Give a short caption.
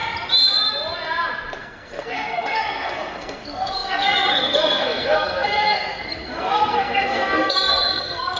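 A handball bouncing on a wooden sports-hall floor among players' shouts and calls, echoing in a large hall.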